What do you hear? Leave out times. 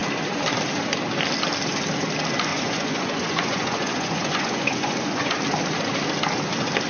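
Automatic small-bottle filling, plugging, capping and labelling line running with a steady mechanical clatter, and small plastic dropper bottles clicking against one another on the stainless steel collection table.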